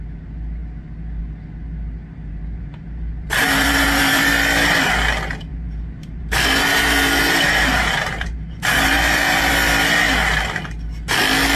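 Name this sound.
belt sharpener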